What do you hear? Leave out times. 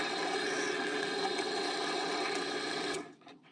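Benchtop drill press running with a steady hum, its bit cutting a hole through a forged steel bar clamped in a drill press vise.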